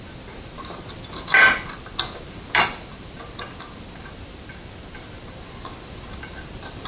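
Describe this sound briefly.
Scattered metallic clicks and clinks from a small engine's connecting rod and crankshaft being handled in the open crankcase.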